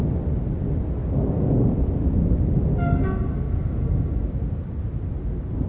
Rue Claude Delaroa, Saint-Étienne, France - St-Etienne - orage d'été
St-Etienne (Loire)
Orage d'été - soir
27 July, ~22:00